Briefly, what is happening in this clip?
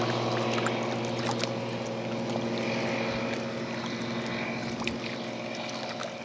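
Bush Caddy R-80 floatplane's Rotax 912 flat-four engine and three-blade propeller giving a steady drone as the plane flies past.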